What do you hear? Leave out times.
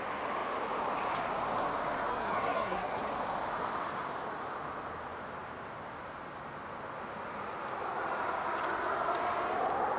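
Road traffic going by.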